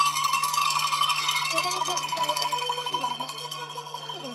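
Spectators' cowbells ringing in rapid continuous shaking, dying away over the last second or so, with spectators' voices calling out beneath them.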